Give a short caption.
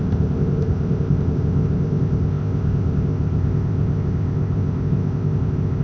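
Steady cabin noise of a Boeing 787-10 airliner in flight, heard from a window seat over the wing: a continuous low rumble with a faint steady hum above it.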